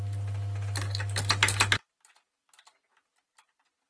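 Steel parts of a homemade bench vise being handled: a quick run of metallic clinks and rattles as the sliding jaw and its steel guide rods are moved. A steady low hum sits under it, and both cut off abruptly about halfway through, leaving only a few faint metal taps.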